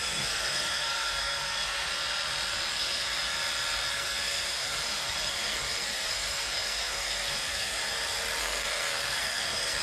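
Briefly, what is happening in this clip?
Electric pet hair clippers running with a steady, even buzz while trimming a cat's fur.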